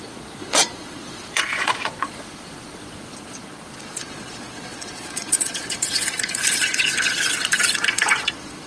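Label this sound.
water pouring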